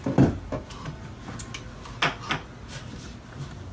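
A few light, scattered clicks and taps from hands handling the needle and presser-foot area of an industrial sewing machine while drawing up the bobbin thread, the sharpest click about half a second in.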